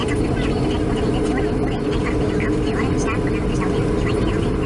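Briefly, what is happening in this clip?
Cabin noise of a Ryanair Boeing 737-800 taxiing.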